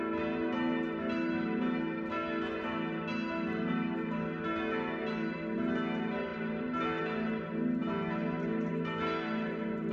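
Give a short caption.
Full peal of the four church bells of St. Marien, a 1980s Catholic church, swinging and ringing together. Their strikes overlap without a break at a steady level.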